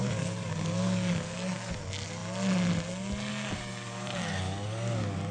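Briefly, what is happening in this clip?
Gas string trimmer's engine, loud.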